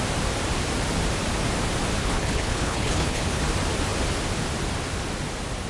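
Pink noise: a loud, steady hiss that begins fading out about four and a half seconds in.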